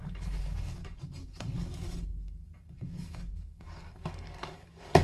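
Packing tape on a cardboard mailer box being cut and torn open, in several scraping, rasping strokes, then a sharp knock near the end as the tight box comes open.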